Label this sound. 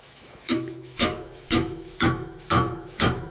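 hammer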